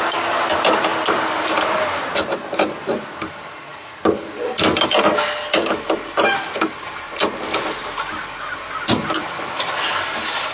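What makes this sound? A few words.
wrench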